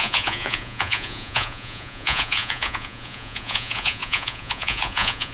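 Typing on a computer keyboard: quick, irregular runs of keystrokes with a brief lull in the middle.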